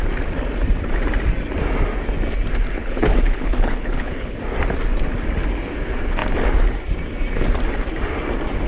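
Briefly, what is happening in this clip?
Mountain bike descending a dirt singletrack: tyres rolling over dirt with frequent small knocks and rattles from the bike over bumps, and a steady rumble of wind buffeting the microphone.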